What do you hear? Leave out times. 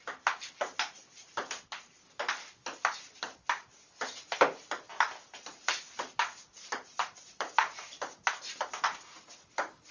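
Table-tennis rally.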